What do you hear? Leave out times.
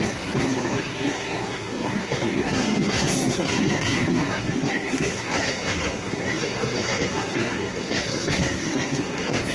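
Train running over station trackwork, heard from on board: wheels clicking over rail joints and points over a steady rumble.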